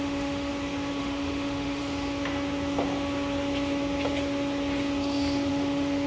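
Steady electrical hum of a powered-up homemade CNC router at rest, with a few faint ticks.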